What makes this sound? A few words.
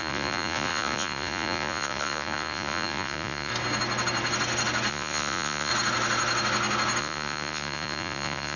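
lathe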